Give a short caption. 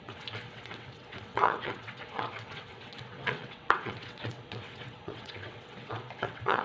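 Pestle grinding wet sambal belacan (chillies, tomato, shallots, garlic and shrimp paste) in a stone mortar, with irregular wet scraping and knocking strokes of stone on stone.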